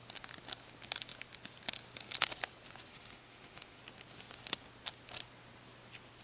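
Wrapper of a trading-card pack crinkling and tearing as it is opened, in a string of small crackles that thin out about five seconds in.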